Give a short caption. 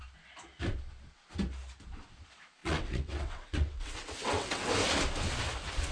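Pine wood shavings being dumped and spread as coop bedding: a few separate knocks and thumps.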